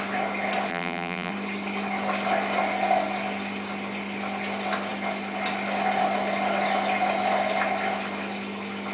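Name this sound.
washing machine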